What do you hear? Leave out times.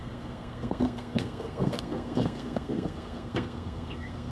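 Scattered light metal clicks and knocks as a truck's hood is unfastened and lifted off its hinges, over a steady low hum.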